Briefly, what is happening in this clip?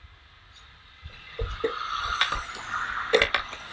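Longboard rolling along a concrete sidewalk.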